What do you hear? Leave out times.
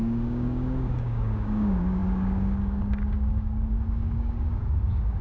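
BMW Z4's straight-six engine through catless headers, heard from inside the cabin while driving.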